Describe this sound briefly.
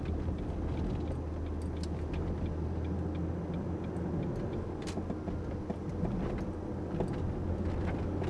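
Ford Focus 1.4's four-cylinder petrol engine and tyre noise heard from inside the cabin while driving, a steady low drone.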